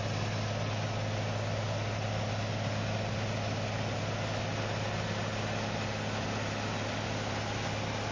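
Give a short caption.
Cummins N14 diesel engine of a 1998 Ingersoll-Rand DM45LP crawler blast hole drill running at a steady speed.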